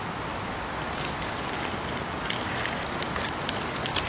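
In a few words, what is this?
fire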